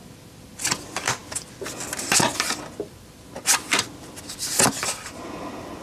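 A deck of tarot cards being handled and shuffled between the hands: crisp card snaps and flicks in four short clusters, as a card is drawn from the deck.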